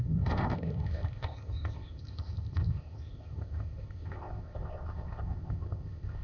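Small outboard motor on a jon boat running steadily at low speed, a low hum, with the boat moving through the water.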